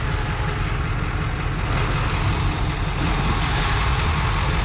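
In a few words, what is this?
truck engine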